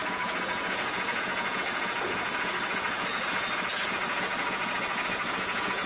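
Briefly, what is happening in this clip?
Steady hiss and running noise of the 1859 steam yacht Gondola under way, with a faint steady whine and a few sharp clicks.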